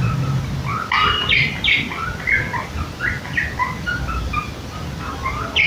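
Budgerigars chattering softly: a string of short chirps and warbles, busiest about a second in and again near the end.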